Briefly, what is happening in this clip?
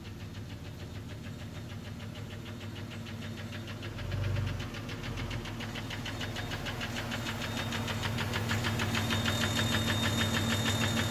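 Jeep Cherokee XJ's 4.0-litre inline-six running with a rapid, even ticking knock, a really bad ticking, knocking, grinding sound.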